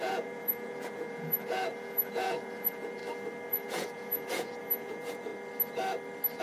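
Coordinate measuring machine running an automatic inspection: a steady whine from its drives with sharp clicks, roughly one to two a second at uneven spacing, as its Renishaw touch probe takes points on the part.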